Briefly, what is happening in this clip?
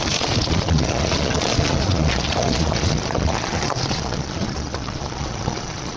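A car driving over a loose, rocky gravel track: its engine running low beneath the crunch of tyres on stones, with many small stones clicking and rattling under the wheels.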